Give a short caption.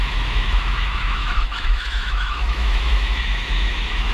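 Racing go-kart's engine running hard under the seat, recorded from the kart itself, with a heavy wind rumble on the microphone. The engine note rises and falls several times as the kart brakes for corners and accelerates out of them.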